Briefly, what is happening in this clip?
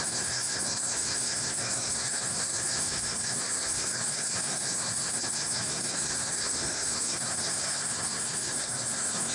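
Small homemade model steam engine with a brass cylinder and steel flywheel running fast and steadily, its exhaust hissing in a rapid, even puffing rhythm.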